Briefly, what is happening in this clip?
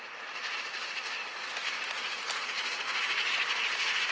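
Pacific 231 G 558 steam locomotive hauling a train of Pullman coaches past, its running noise growing steadily louder as the train draws nearer, with a run of quick repeated clicks over it.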